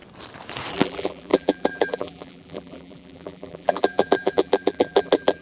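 Small hard clicks from an AeroPress coffee maker being handled and fitted together: a short cluster about one and a half seconds in, then a steady run of about ten clicks a second near the end.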